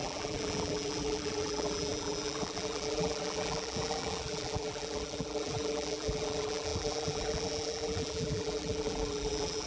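Align T-Rex 500 electric RC helicopter flying low, its motor and rotors giving a steady, even-pitched whine over an uneven low rumble.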